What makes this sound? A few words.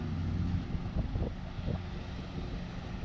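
lawn mower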